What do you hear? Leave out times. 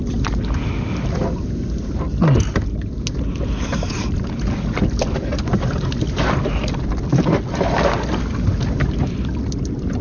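Wet fishing net being hauled in by hand over the side of a small boat, with scattered clicks, knocks and a few brief squeaks over a steady low rumble.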